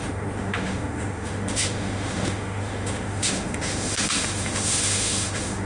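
A sheet of A4 paper being folded and pressed flat by hand on a board: a few sharp crackles and taps, the loudest two in quick succession about halfway through, then a brief rustling hiss as the fold is smoothed, over a steady low hum.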